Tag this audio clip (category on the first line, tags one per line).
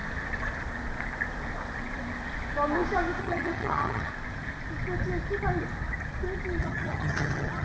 Soundscapes > Nature
weather-data
field-recording
modified-soundscape
Dendrophone
nature
data-to-sound
natural-soundscape
raspberry-pi
alice-holt-forest
artistic-intervention
soundscape
phenological-recording
sound-installation